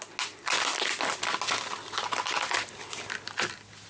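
Thick plastic wrapper of an H&H H Bandage being torn open at its tear notch and crinkled as the folded bandage is worked out. It is a dense run of crackles starting about half a second in and thinning out after about three seconds.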